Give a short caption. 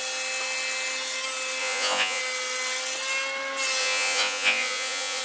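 Thickness planer running and cutting wood: a steady high whine over a hissing cut.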